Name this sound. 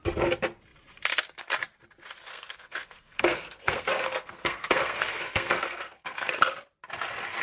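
ice cubes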